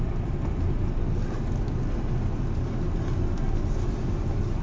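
Marinated meat sizzling on a tabletop yakiniku grill, over a steady low rumble.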